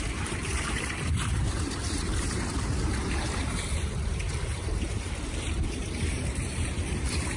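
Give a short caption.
Wind buffeting a phone's microphone outdoors: a steady low rumble.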